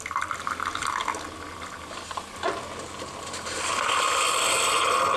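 Keurig K-Slim single-serve coffee maker dispensing coffee into a mug with a faint trickle and one click near the middle. About three and a half seconds in, a louder steady whirring hiss starts from the machine as it finishes the brew.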